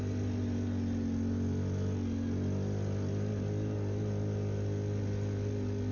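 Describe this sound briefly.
Linhai 300cc 2x4 ATV's single-cylinder four-stroke engine running under way on a gravel track, its pitch rising and falling with the throttle.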